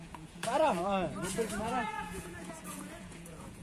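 Young men's voices shouting calls during a game of cricket, starting sharply about half a second in and trailing off after a couple of seconds, over a steady low hum.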